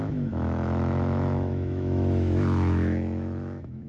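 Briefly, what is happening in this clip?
Royal Enfield Continental GT 650's parallel-twin engine accelerating hard through the gears.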